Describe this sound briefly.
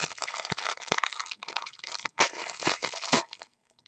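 A shiny plastic wrapper on a pack of 2015 Prestige football cards being torn open and crumpled by hand.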